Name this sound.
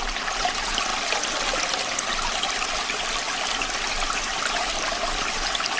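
aquarium water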